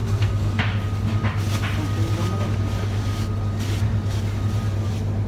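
Thin plastic produce bags rustling and crinkling in several short bursts as they are opened and filled with fruit, over a steady low hum.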